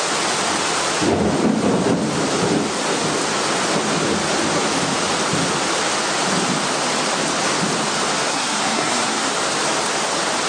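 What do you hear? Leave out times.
Heavy thunderstorm rain pouring down as a steady hiss.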